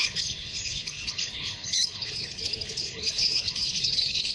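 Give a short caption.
A flock of caged lovebirds chirping together: dense, overlapping high chirps and short squeaks without a break, which the keeper says is their reaction to feeling unsafe after shooting.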